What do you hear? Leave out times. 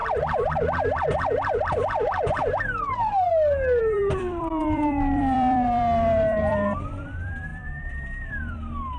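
Police car sirens.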